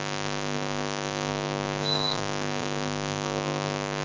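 Steady electrical mains hum with a buzzing edge, with a short high-pitched tone about two seconds in.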